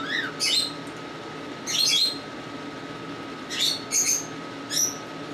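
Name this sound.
cockatiel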